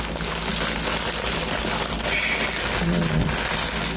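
Plastic packaging being handled, crinkling and rustling continuously with many small irregular crackles.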